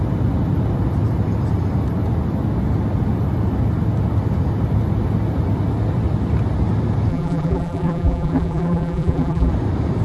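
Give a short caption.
Steady cabin noise of an Embraer 175 jet airliner in flight: a constant low drone of engines and rushing air with a deep, even hum, unchanging throughout.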